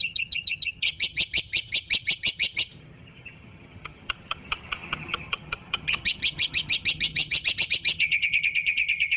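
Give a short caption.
Black-winged myna (jalak putih) singing loudly.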